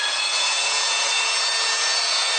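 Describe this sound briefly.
Ryobi trim router running at speed with a high whine, chamfering the edge of a wooden board.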